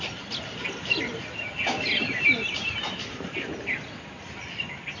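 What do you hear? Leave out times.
Chickens clucking and calling now and then, with many small scattered clicks.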